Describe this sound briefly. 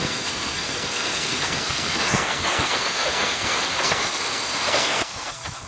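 Oxy-acetylene brazing torch flame hissing steadily as copper refrigerant lines are brazed to an air-conditioner condenser's service valves.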